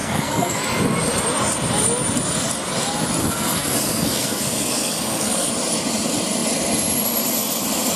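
F/A-18 Hornet fighter jets' turbofan engines running on the ground: a loud, steady rush with several high turbine whines slowly rising in pitch.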